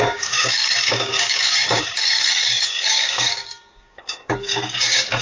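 Cracked, dried acorn pieces poured from a ceramic bowl into the metal hopper of a hand-cranked grain grinder, clattering and rattling against the metal, in two pours with a short pause about three and a half seconds in.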